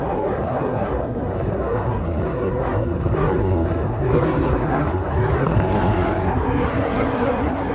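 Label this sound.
jet aircraft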